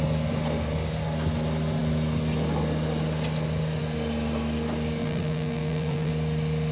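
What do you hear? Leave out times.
Bobcat 463 skid-steer loader's small three-cylinder diesel engine starting up.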